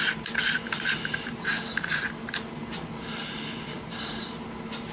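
Small metal clicks and light scraping as the parts of a hand drill's chuck are turned and fitted together by hand, then a soft rasp about three seconds in as the chuck shell is spun. A faint steady hum sits underneath.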